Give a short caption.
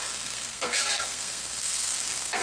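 Two metal spatulas scraping and chopping fried rice on a hot Blackstone flat-top griddle, over a steady sizzle from the griddle. The strokes come irregularly, about a dozen of them.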